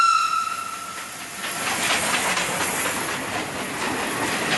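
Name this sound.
steam train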